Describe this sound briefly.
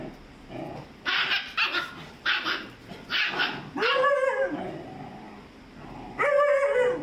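Rajapalayam and Labrador puppies play-fighting: a quick run of short, high yips and barks.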